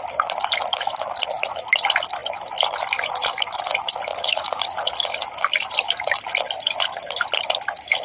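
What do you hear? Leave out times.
Water trickling and dripping over a miniature concrete waterfall fountain, a steady splash full of quick drips and patters.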